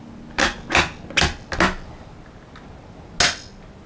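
Ruger American .22 LR bolt-action rifle's action, safety and trigger worked by hand in a dry-fire demonstration of its light trigger. Four quick sharp metallic clicks come within about a second and a half, then one louder, sharper snap about three and a half seconds in.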